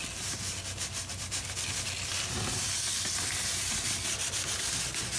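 Cloth drawstring bag being slowly slid and rubbed over newspaper, a soft rustling scrape that swells in the middle, with small paper crackles toward the end.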